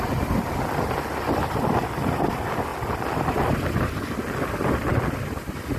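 Wind buffeting a phone's microphone: an uneven low rumble that surges and drops in gusts.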